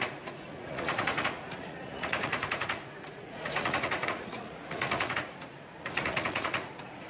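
Metal spatulas chopping ice cream mix on the cold steel plate of a rolled ice cream counter. The fast metallic clattering comes in bursts of about a second each, six in a row with short pauses between them.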